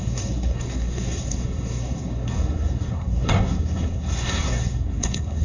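A steady low rumble with a single knock about halfway through and two quick sharp clicks near the end.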